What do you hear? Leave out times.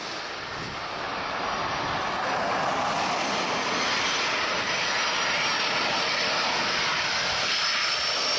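Airbus A330-243 on final approach.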